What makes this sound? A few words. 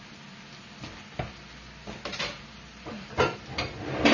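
pot lids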